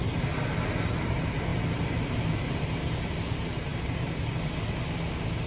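Fire engine pump's air primer hissing steadily, coming on suddenly a moment in, over the low rumble of the engine running the pump through the power takeoff. The air primer is drawing the air out of the pump so tank water can fill it.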